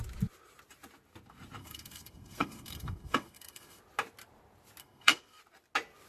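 Ratchet wrench with a deep socket working a bracket bolt loose: small metallic clicks, a quick run of them about one and a half to two and a half seconds in, then several single sharp clicks spaced out.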